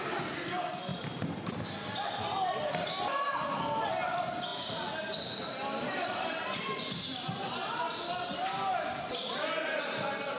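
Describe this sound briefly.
Live basketball game sound in a large indoor hall: the ball bouncing and players' and spectators' voices throughout.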